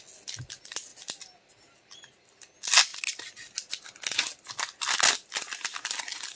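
Foil Pokémon booster pack being opened by hand, with sharp crackles and rustles of the wrapper coming in short bursts, loudest about two and a half seconds in and again around four and a half seconds in.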